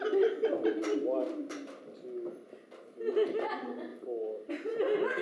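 Several people chuckling and laughing at a table, in bursts that rise and fall, mixed with indistinct talk.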